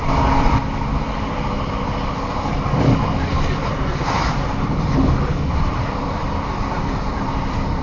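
Running noise heard from inside a Class 158 diesel multiple unit at speed: a steady rumble of wheels on the rails under the hum of its underfloor diesel engine, with a brief louder surge near the start.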